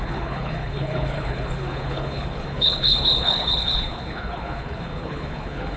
Sanmin Rd., Baozhong Township - Baishatun Matsu Pilgrimage Procession
Firecrackers and fireworks, Many people gathered at the intersection, Matsu Pilgrimage Procession
Baozhong Township, Yunlin County, Taiwan